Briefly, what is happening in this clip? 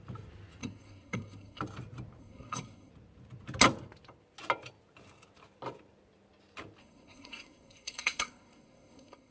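Irregular metallic clicks and clinks of a trailer drum brake's shoes, springs and adjuster being worked off the backing plate by hand.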